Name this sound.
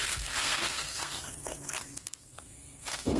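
rustling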